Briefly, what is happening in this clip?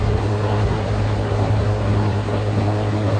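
Low, steady engine hum of a large diesel vehicle with surrounding road noise.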